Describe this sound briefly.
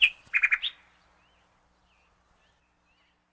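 Birds calling.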